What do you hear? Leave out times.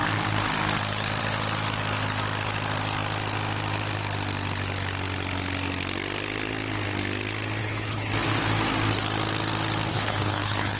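1948 Farmall M tractor's four-cylinder engine running steadily under load while it pushes snow with its front loader, its pitch shifting a few times as the throttle and load change. A few brief clunks stand out along the way.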